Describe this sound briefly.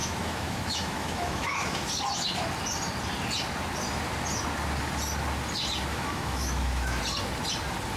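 Small birds chirping: many short, high chirps scattered throughout, over a steady low background rumble.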